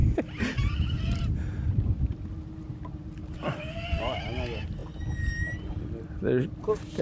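A man laughs briefly, then a faint, steady low hum with water and boat noise. A short high-pitched call comes about five and a half seconds in.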